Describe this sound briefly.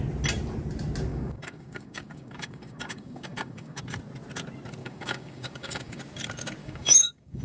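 Irregular metallic clicks and clinks of hand tools and loose fittings as a motorcycle rear wheel is being taken off at its axle and brake linkage.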